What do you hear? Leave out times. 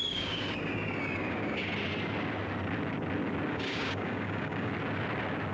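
Aerial bombs exploding in a dense, continuous barrage.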